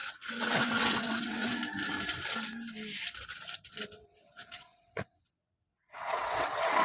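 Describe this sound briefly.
Gritty scraping and rustling of a plastic toy dump truck pushed over sandy ground.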